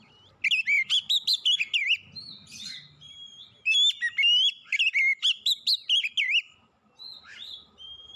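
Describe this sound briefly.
Male oriental magpie-robin singing.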